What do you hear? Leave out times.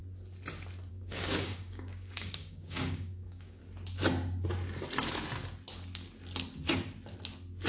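Hands squeezing and kneading a large mass of mixed slime studded with foam beads.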